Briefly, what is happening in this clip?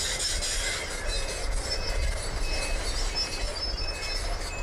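Hydraulic excavators' diesel engines running under load with a steady rumble.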